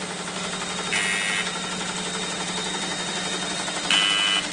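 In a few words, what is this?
packing machine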